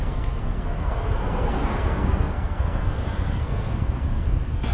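Wind buffeting the microphone of a GoPro on a moving bicycle: a steady low rumble with road and traffic noise beneath it, and a hiss that swells about two seconds in.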